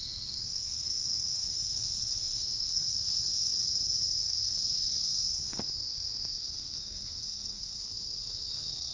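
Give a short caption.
Steady high-pitched chirring of insects in the grass, swelling now and then.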